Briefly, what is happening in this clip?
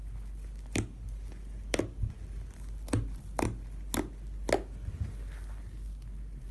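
Fingers poking and squeezing a thick, fluffy butter slime made from tissues, giving scattered sharp pops and clicks at irregular intervals over a faint steady low hum.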